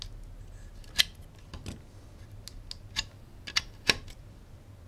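Several sharp clicks and small scrapes of USB plugs being pulled out of and pushed into a USB meter while one load board is swapped for another, with the loudest clicks about half a second in and about three and a half seconds in.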